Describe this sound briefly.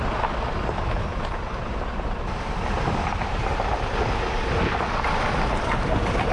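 Car driving along a dirt road, heard from outside the vehicle: steady engine and tyre noise with heavy low rumble from wind on the microphone.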